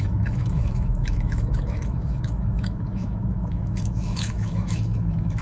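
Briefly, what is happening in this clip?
Close-up chewing and biting of a burger, with wet mouth clicks and smacks scattered throughout, over a steady low hum.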